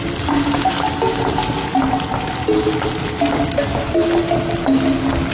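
Eggs sizzling in a hot oiled pan while a wooden spatula stirs and scrambles them. The spatula makes irregular clicks and scrapes against the pan about once or twice a second.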